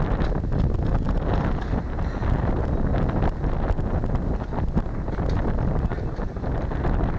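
Wind blowing across the camera's microphone: a loud, steady rumble without letup.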